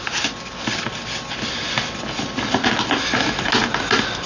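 Phillips screwdriver clicking and tapping at the screw of a dirt bike's plastic air-filter box cover. There is a scattering of sharp clicks from about halfway through.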